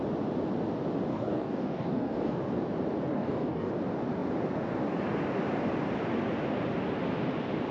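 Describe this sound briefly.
Steady rush of North Sea surf breaking on the beach, mixed with wind on the microphone.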